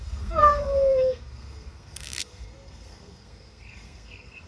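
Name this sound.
cat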